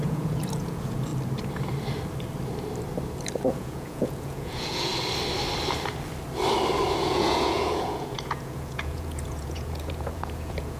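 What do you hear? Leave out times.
A man's breathing and small mouth clicks against quiet room tone.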